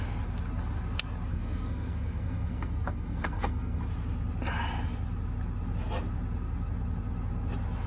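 A 2005 GMC 2500HD's Vortec gasoline V8 idling steadily, heard from inside the cab. A few light clicks sound over the idle.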